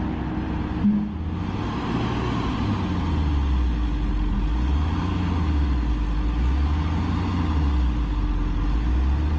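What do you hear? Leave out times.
Heavy engines of a loaded Tata 1613 CNG tipper truck stuck in sand and a crawler excavator pushing it, running together.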